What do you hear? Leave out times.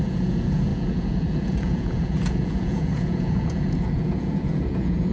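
Cabin noise inside an Airbus A321 taxiing after landing: a steady low rumble from the engines and rolling wheels, with a faint steady whine above it.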